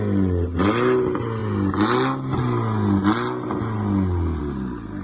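Audi TT's engine revved repeatedly while parked, the pitch climbing and falling back with each blip of the throttle. The sound drops away near the end.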